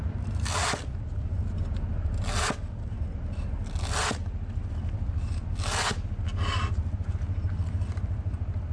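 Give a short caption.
Hand-forged leaf-spring steel cleaver slicing through lemongrass stalks and striking a round wooden chopping block.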